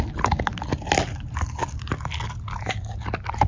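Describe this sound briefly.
Shepherd-mix puppy gnawing on a chew bone: irregular sharp crunches and bites with wet chewing between them.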